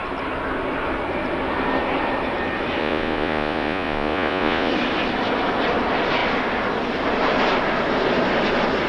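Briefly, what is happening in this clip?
Airbus A350-900 airliner on final approach with its landing gear down, its Rolls-Royce Trent XWB turbofans giving a steady jet rumble.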